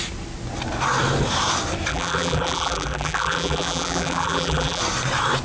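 Black pen drawing curved strokes on watercolor card, a soft scratch about once a second with a few light ticks, starting about half a second in.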